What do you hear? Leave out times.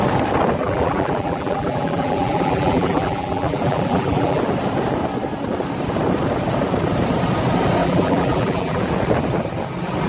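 Three outboard motors driving a 38 ft sportfish boat at planing speed: a steady engine drone mixed with rushing water from the hull and wake and wind noise.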